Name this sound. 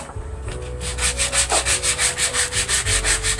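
sandpaper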